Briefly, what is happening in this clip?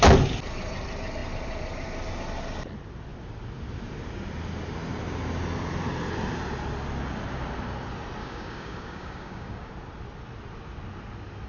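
Street traffic.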